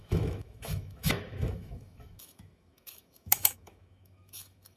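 Household handling sounds: four dull knocks and scrapes in quick succession, then two sharp clicks about three and a half seconds in.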